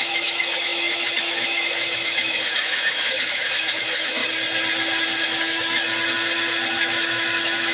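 Personal bullet-style blender running continuously at a steady pitch, its motor held on while it purées a thick mash of fermented peppers into hot sauce.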